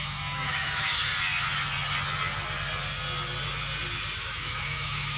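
Steady machinery drone: a constant low hum under a strong, even hiss.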